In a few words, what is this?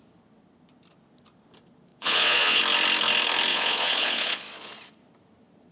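impact wrench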